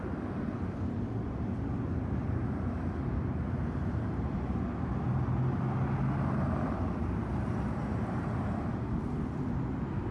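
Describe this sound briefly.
Road traffic going by.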